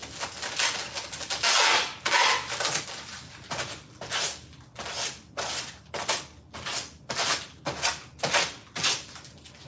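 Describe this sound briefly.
Hands working at clothes and a small object.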